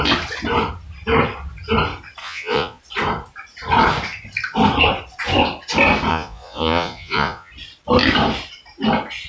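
Several domestic pigs grunting in a rapid string of short calls, roughly two a second.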